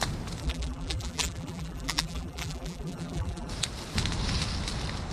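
Brush pile of dry branches burning, crackling and popping with many irregular sharp snaps over a steady low rumble.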